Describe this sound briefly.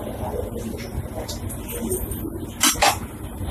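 Metal serving utensil clinking against stainless steel dishes while curry is served onto a plate.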